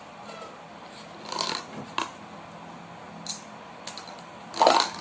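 Light plastic basket rocking and clattering against a hard floor as a kitten tips it and jumps off it: a few light taps, then two loud clatters near the end.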